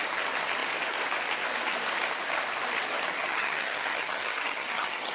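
Audience applauding a speaker, a steady mass of clapping.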